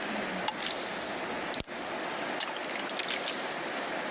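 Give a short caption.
Steady rush of flowing river water, with a few sharp clicks scattered through it.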